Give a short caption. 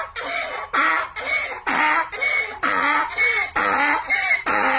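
Domestic donkey braying.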